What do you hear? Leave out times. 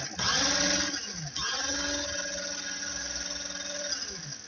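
Electric motor of a LEGO car whirring as it spins the wheels freely with the car upside down.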